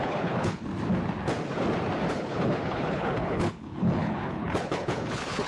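A 156-shot, 30 mm fireworks cake (battery) firing: sharp bangs about every second over a dense, continuous crackle and hiss of bursting stars, with a quick run of shots about four and a half seconds in.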